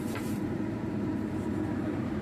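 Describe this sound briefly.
Kitchen extractor fan running steadily with a constant hum over a frying pan heating on the stove.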